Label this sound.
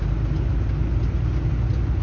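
truck engine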